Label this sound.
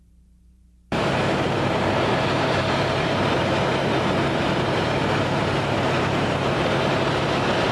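aircraft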